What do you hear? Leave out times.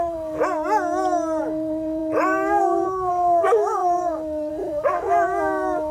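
Two dogs howling together in long, wavering howls that overlap, break off and start again, set off by a passing fire truck's siren.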